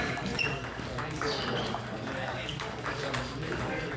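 Table-tennis ball clicking off the paddles and pinging on the table in a rally, the loudest hits in the first second, with more balls from other tables and voices behind.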